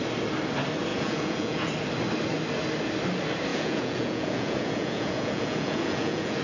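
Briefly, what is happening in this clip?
CSX maintenance-of-way rail train passing close by at speed.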